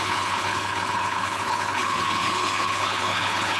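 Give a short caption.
Electric grinding machine running steadily, its motor humming at a constant pitch while it grinds a wet paste.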